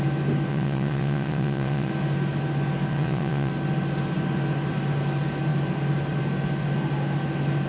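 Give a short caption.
Cabin noise of an Airbus A319 airliner taxiing: a steady hum from its engines and air systems, with several steady tones and no change in level.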